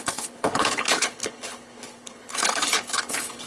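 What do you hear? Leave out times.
Handling noise from setting up a paper trimmer.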